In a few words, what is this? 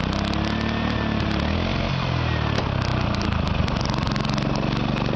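small engine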